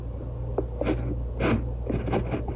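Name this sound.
handling noise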